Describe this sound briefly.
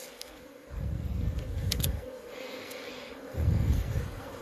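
Honeybees from a disturbed wild nest buzzing with a steady hum, mixed with dry grass stalks crackling and rustling as they are pushed aside by hand.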